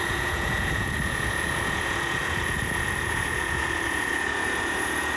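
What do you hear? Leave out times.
Electric jigsaw cutting through a wooden board: a steady high motor whine that climbs slightly in pitch, with the rough noise of the blade in the wood growing louder in the later part.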